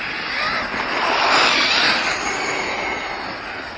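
Radio-controlled truck driving past on the track, its tyre and motor noise swelling and then fading away.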